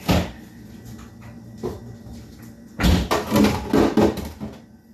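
Kitchen knocks and bumps from things being handled at the counter. One thump comes shortly after the start, and about three seconds in a quick run of several knocks and bangs lasts about a second.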